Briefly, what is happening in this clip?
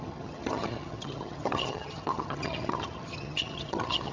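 Tennis doubles rally.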